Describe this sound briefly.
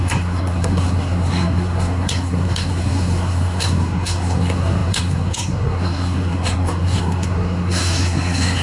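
Close-up eating of hand-torn air-dried duck neck: scattered crisp clicks and crackles as the dry, stringy meat is pulled apart by hand and chewed. A steady low hum runs underneath.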